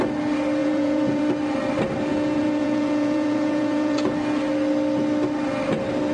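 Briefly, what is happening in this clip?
Accurpress CNC hydraulic press brake's hydraulic pump running.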